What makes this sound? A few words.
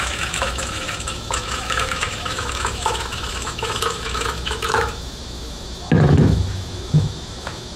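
pouring water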